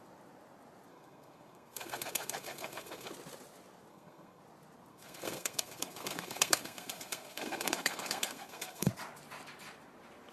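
Pigeons' wings flapping in two rapid fluttering bouts, the second and longer one as a pigeon flies up onto the wooden loft, with a single thump near the end.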